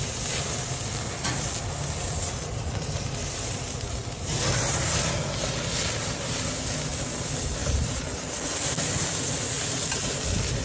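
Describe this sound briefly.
Butter-dipped lamb chops sizzling on a hot charcoal grill grate as the dripping butter flares into flames.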